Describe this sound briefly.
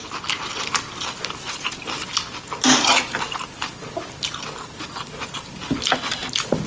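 Close-miked chewing of a vegetable and shrimp stir fry with lettuce: steady soft mouth sounds, broken by several sharp crisp crunches.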